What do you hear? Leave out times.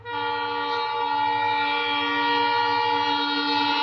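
Indian Railways diesel locomotive's air horn blowing long as the express approaches at speed.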